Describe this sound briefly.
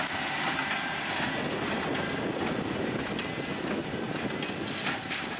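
John Deere 6250R tractor working under load, pulling a Case IH LB436 HD large square baler through straw.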